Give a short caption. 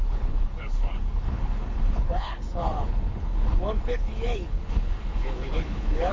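Lamborghini Huracán LP610-4's 5.2 L V10 heard from inside the cabin, a steady low rumble whose pitch rises and falls several times as the car accelerates and eases off through the corners.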